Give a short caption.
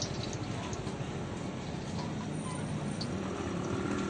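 Steady roar of a gas wok burner heating oil in a carbon-steel wok.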